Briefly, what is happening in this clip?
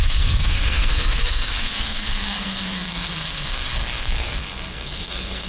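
Zipline trolley pulleys running along a steel cable, giving a high whine that falls steadily in pitch as the rider slows.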